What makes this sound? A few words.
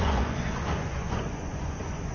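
sewing machine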